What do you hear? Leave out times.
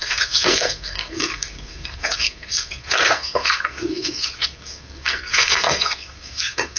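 Paper pages of a handmade junk journal being turned by hand.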